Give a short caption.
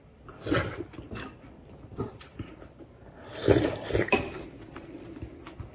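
A person eating arroz caldo (chicken rice porridge) with a metal spoon from a ceramic bowl: chewing, with a few sharp clinks of the spoon against the bowl.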